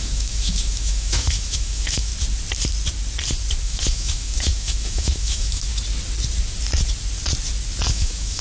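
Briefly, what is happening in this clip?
A reflexology stick pressed and scraped firmly across the creamed sole of a foot, under the toes, giving a string of crisp, crunchy clicks.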